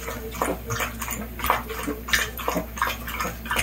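Poodle lapping water from a bowl, with short wet laps at about three a second.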